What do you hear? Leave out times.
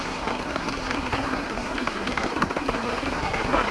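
Mountain bike rolling fast down a dirt forest trail: a steady rushing noise of tyres on soil and dry leaves, with many small rattles and knocks from the bike over the bumps.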